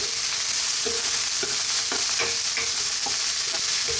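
Diced frozen mixed vegetables and onion sizzling in hot oil in a nonstick wok, while a spatula scrapes and turns them about twice a second.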